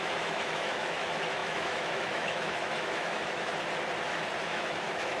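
Heavy rain falling on a corrugated zinc roof and through the leaves of a red-shoot tree, as a dense, steady hiss that does not let up.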